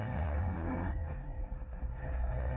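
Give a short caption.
Youth two-stroke motocross bikes running on the track.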